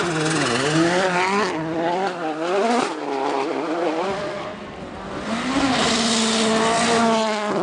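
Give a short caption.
Volkswagen Polo R WRC rally car's 1.6-litre turbocharged four-cylinder engine revving hard.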